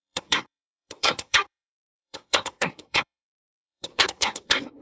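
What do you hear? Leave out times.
Small magnetic balls snapping together in quick groups of two to four sharp clicks as rows of balls are set down and joined into a flat slab.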